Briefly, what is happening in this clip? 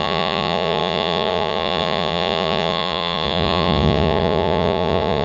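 DJI Phantom quadcopter's motors and propellers, heard through the GoPro mounted on it.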